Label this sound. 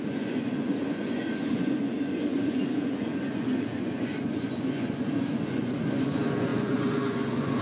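freight train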